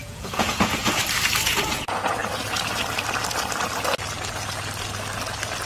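Water poured from a metal pot, splashing down in a stream. After a sudden cut, a wok of duck stew simmers with a steady bubbling over a low hum.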